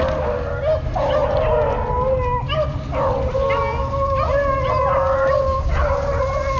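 A pack of beagles baying on a rabbit's trail, several dogs' long drawn-out bawls overlapping one another without a break.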